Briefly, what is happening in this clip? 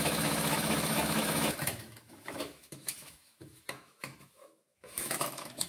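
Sewing machine stitching a seam through cotton fabric, with the needle clattering rapidly.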